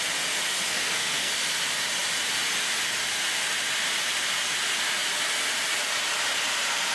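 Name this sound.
steam locomotive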